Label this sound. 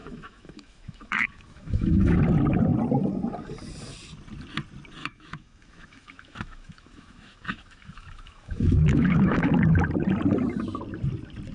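scuba regulator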